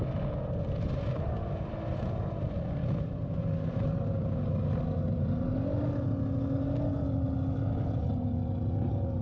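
Outboard engine of a small racing power boat running at speed across open water: a steady engine note that wavers slightly and rises a little about five and a half seconds in.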